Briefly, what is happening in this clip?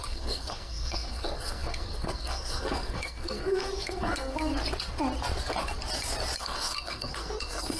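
Eating utensils clicking and clinking against a bowl during a meal: many small, quick, irregular ticks, with a steady low hum underneath.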